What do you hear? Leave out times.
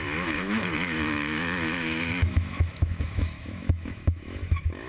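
Dirt bike engine revving up and down over and over as the bike accelerates, shifts and backs off along a rough track, with frequent sharp knocks and clatter.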